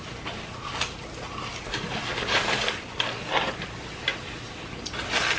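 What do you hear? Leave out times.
Close-miked chewing of McDonald's French fries by two people: irregular short mouth clicks and smacks over a low steady hum.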